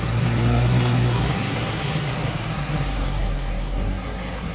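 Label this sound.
diesel engine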